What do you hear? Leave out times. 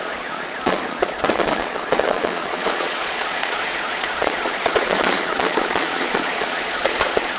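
Aerial fireworks bursting.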